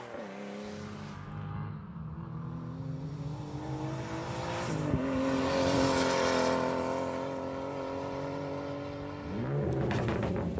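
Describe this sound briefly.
BMW E46 rally car engine revving hard through several cut-together passes. First the car slides past with the engine pitch rising and falling over tyre noise.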